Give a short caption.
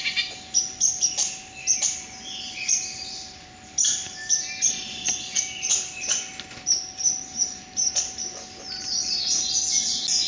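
Birds chirping and singing in the woods, with many short sharp clicks scattered through and a faint steady tone underneath.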